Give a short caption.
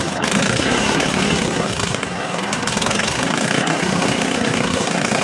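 Antique Briggs & Stratton single-cylinder gas engine running.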